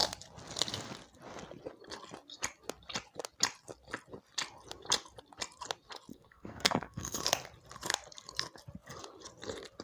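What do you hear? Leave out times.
A person chewing and biting close to the microphone while eating fried chicken leg pieces and water rice (pakhala bhata) by hand, with many sharp, irregular mouth clicks.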